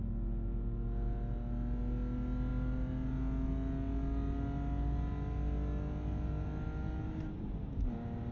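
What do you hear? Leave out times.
BMW E46 330xi's 3.0-litre straight-six with eBay headers and a muffler delete, heard from inside the cabin.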